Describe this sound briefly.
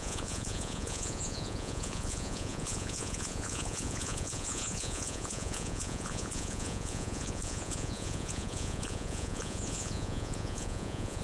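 Wild boar wallowing in a muddy puddle: mud and water sloshing, with many short sharp clicks.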